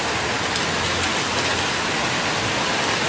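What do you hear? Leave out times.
Steady rain falling in a thunderstorm: an even hiss with the patter of drops.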